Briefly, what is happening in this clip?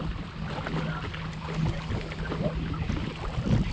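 Small waves lapping and slapping against a kayak's hull.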